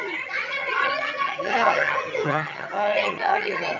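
Indistinct chatter of several voices talking over one another, children's voices among them.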